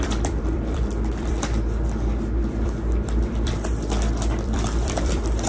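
Close-up crunchy chewing: irregular crisp crackles and clicks from crunching food in the mouth.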